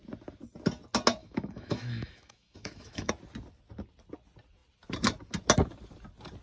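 Clicks and knocks of a ceiling light fixture's ring being handled and fitted onto the fixture, in uneven single taps with a tight cluster of sharp knocks about four and a half to five and a half seconds in.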